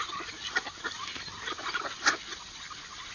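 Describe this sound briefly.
Large flock of mallards feeding on the ground: a dense patter of quick clicks from bills pecking at food, with quacking mixed in.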